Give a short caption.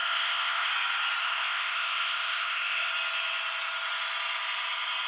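Heljan OO gauge Class 52 'Western' model locomotive's DCC sound decoder playing a steady diesel engine running sound through the model's small onboard speaker, thin and with no bass.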